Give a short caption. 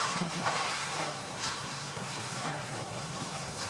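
High-reach demolition excavator breaking up a concrete silo: its diesel engine runs steadily under the continuous crunching of concrete being crushed and debris falling.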